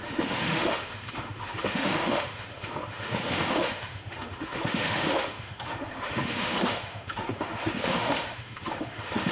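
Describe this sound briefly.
Water being bailed by hand with a metal bowl.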